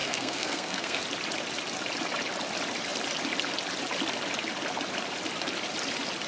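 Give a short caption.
Spring water running steadily from two plastic pipes into overflowing buckets, splashing and trickling onto a metal drain grating.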